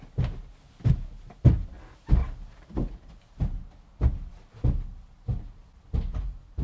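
Dull thumps at a steady beat, about three every two seconds, each one sharp at the start and fading quickly.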